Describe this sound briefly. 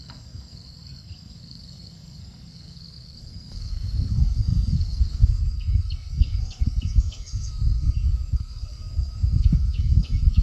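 An insect trilling steadily on one high pitch in rapid pulses.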